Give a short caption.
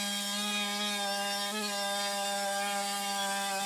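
Two-stroke chainsaw on an Alaskan chainsaw mill running at full throttle under load as it rips lengthwise through a cedar log, holding a steady high engine note.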